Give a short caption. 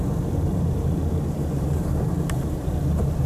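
A car's engine and road noise: a steady low rumble while driving.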